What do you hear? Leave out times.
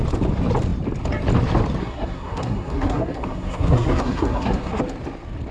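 Mountain bike ridden fast down a dirt trail: tyres rolling over loose dirt and rocks, and the bike rattling with many sharp knocks as it hits bumps, under steady wind rushing over the microphone.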